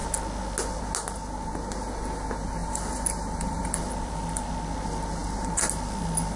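Small metallic clicks of a screwdriver and a retaining clip on a brass tap cartridge as the clip is worked back into place. A few scattered clicks, two close together about half a second in and the loudest, a double click, near the end, over a steady background hum.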